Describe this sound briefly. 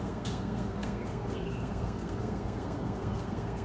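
Soft scratching of a small paintbrush dabbing and swirling cornstarch into the rose cavity of a silicone decor mould, over a steady low room hum. A few faint, short high chirps come and go.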